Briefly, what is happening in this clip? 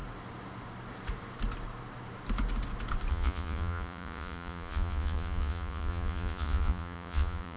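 Typing on a computer keyboard: bursts of key clicks and soft key thumps, broken by short pauses.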